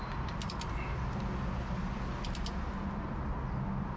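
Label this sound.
ratchet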